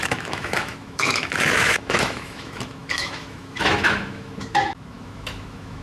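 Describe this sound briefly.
Plastic freezer bag of frozen broccoli crinkling in a series of short rustles while florets are taken out, with a couple of light knocks of tableware.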